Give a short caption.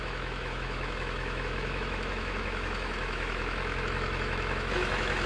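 Diesel engine of a Ford F-350 truck camper running steadily at low speed, growing gradually louder.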